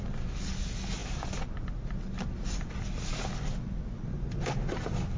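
Ribbon being pulled off a cardboard gift box and the box opened: soft rustles and a few light clicks over a low background hum.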